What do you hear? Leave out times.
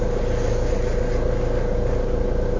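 Steady low rumble and hum inside a car cabin, with one faint steady tone running through it.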